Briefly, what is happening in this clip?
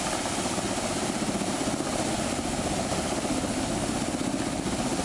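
Helicopter rotor and engine running steadily as it hovers with a heavy sign letter slung below it on a long line.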